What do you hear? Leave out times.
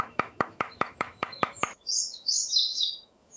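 Small birds chirping and twittering throughout.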